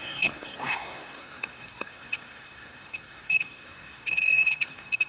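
Handheld metal-detecting pinpointer beeping as it is swept through loose soil. A few short beeps early on give way, about four seconds in, to a held tone and rapid beeping as the probe closes in on a buried coin. A few sharp knocks come from the probe tip striking the soil.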